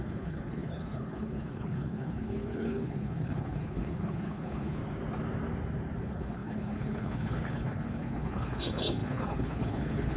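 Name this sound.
traffic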